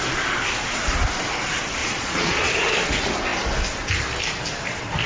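Steady hiss of heavy rain, with a few faint low thumps.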